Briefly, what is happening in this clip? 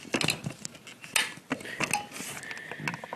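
Several sharp clicks and clacks of a staple gun being handled as it is unloaded, spaced unevenly, with rustling of the phone being moved between them.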